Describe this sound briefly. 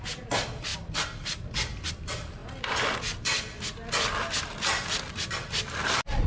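Plastic trigger spray bottle misting potting soil and seedlings.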